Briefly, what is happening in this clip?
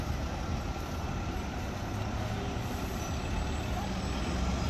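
City street traffic: a steady low rumble of buses and cars.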